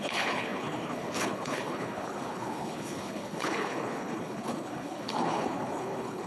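Baseballs smacking into leather gloves during throwing drills: five sharp pops spaced one to two seconds apart, each echoing in a large indoor hall.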